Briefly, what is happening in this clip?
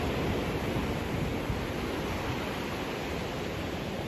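Ocean surf breaking and washing up a sandy beach.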